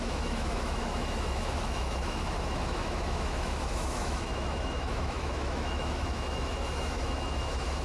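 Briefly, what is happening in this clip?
Hong Kong Tramways VVVF double-deck electric tram running.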